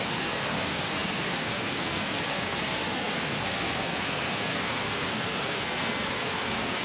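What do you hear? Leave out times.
Steady rushing of whitewater from river rapids and falls.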